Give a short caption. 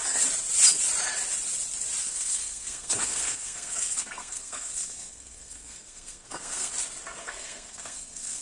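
Shredded cabbage and carrot being lifted and tossed by hand, an irregular rustling with now and then a sharper rustle as a handful drops back onto the heap.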